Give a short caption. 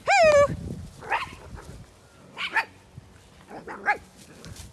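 A dog barking.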